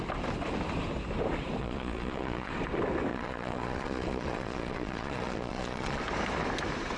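Wind buffeting the microphone over a steady low rumble, with a few sharp ticks near the end, from a mountain bike riding down a dirt trail.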